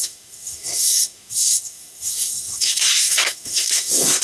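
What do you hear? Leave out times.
Sheets of printed paper rustling and sliding as they are handled and shuffled, with scattered sharp clicks of a handheld corner-rounder punch trimming page corners.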